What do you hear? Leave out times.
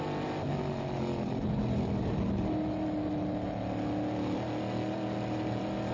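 Small-block V8 of a Small Block Supermodified race car at racing speed, heard from the cockpit.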